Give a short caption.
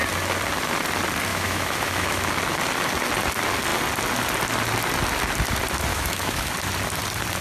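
Heavy rain falling steadily on wet ground and puddles, an even hiss of drops.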